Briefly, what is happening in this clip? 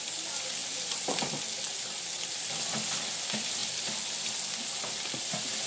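Sausages frying in butter in a large skillet, a steady sizzling hiss, with a few sharp clicks along the way.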